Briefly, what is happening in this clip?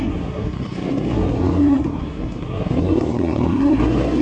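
KTM dirt bike engine at race pace, its revs climbing and dropping again and again as the rider accelerates and backs off over rough dirt track.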